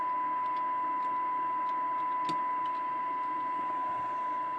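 Steady 1 kHz test tone with hiss coming through the Browning Golden Eagle Mark IV CB radio's receiver audio: a very weak (0.05 microvolt) AM test signal modulated 30% with a 1 kHz tone, being demodulated for a SINAD sensitivity measurement. A few light clicks from test-set buttons sound over it, the clearest about halfway through.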